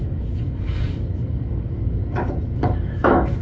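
Parts of an indoor grill's glass lid and its plastic handle being handled: a faint rustle, then a few light knocks and clicks, the loudest about three seconds in, over a steady low hum.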